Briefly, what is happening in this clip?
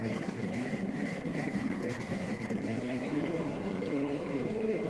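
Loud car engine running and revving, with a steady high tone above it.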